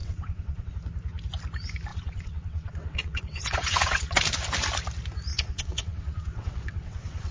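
Hands sloshing and squelching in a shallow puddle of muddy water while grabbing a catfish, with a louder burst of splashing about three and a half seconds in. A low, steady pulsing hum runs underneath, and a short high chirp recurs every second or so.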